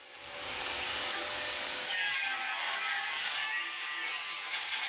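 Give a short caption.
A power tool grinding or cutting into hard material, its pitch shifting under load.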